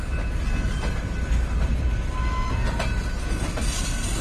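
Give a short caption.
Long freight train of tank cars and covered hoppers rolling slowly past, its steel wheels rumbling and clicking over the rails, with a thin steady wheel squeal.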